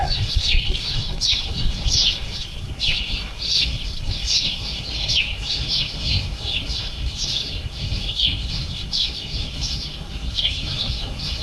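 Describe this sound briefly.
Many small birds chirping quickly and without a break, with a chicken's lower, drawn-out call a few times.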